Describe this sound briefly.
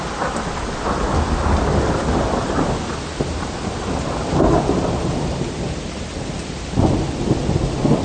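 Thunder rolling over steady rain. Long low rumbles build up early.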